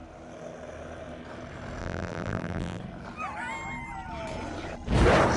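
Wolf pack growling low and building, with a few whining howls sliding up and down, then a sudden loud snarl about four and a half seconds in.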